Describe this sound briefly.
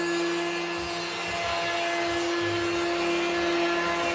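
Handheld electric router running at speed, its bit rasping across the face of a long wooden board to flatten it. The high motor whine is steady, fading briefly a few times.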